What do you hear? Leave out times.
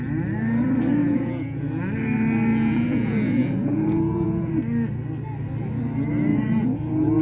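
A herd of beef cows and calves bawling, many overlapping moos of different pitches one after another, over a steady low rumble.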